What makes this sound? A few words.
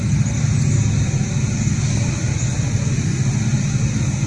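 diesel locomotive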